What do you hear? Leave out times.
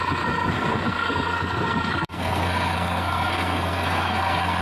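Truck-mounted borewell drilling rig running steadily: a constant low engine drone with steady high tones from the air compressor and drilling gear over a rushing noise.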